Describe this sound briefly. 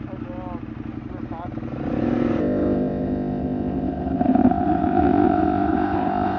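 Ducati 848 EVO's L-twin engine idling at a standstill.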